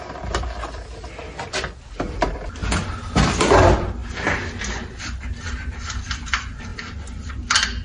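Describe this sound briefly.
Hand-tool handling noises at a car axle's oil filler plug: scattered clicks and knocks.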